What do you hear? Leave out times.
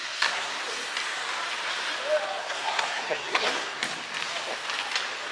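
Live ice hockey play: skate blades scraping the ice and sharp, irregular clacks of sticks and puck, with players' shouts.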